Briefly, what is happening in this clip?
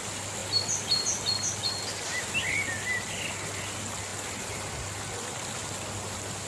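River rapids rushing over rocks in a steady wash.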